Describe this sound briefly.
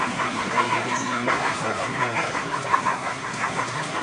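Sound-fitted OO gauge model steam locomotive chuffing in an even, quick rhythm as it hauls a train of coal wagons.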